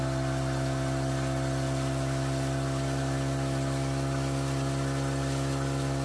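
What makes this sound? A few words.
boat engine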